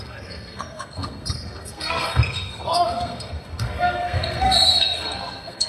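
A basketball bouncing on a hardwood gym floor, a run of dull thuds echoing in the large hall, mixed with voices from the players and the crowd.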